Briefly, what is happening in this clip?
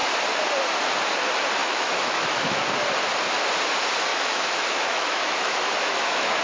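Rough sea surf breaking over a rocky shore below a cliff: a steady rush of churning white water, with a few deeper surges as waves hit the rocks.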